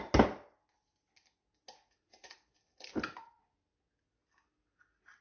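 An egg is rapped twice sharply against the rim of a glass bowl to crack it. Fainter clicks and crackles follow as the shell is prised open, with a sharper snap about two and a half seconds in.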